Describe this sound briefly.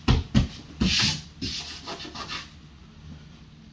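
Hands rubbing and sliding over the surface of a large hard-shell shipping crate.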